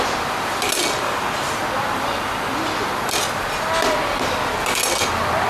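Metal scraper and cleaver clacking and scraping on a stainless-steel worktable: several sharp knocks, a quick cluster of them about four and a half seconds in, one leaving a brief metallic ring. A steady hiss runs underneath.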